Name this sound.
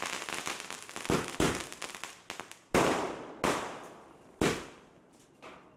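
fireworks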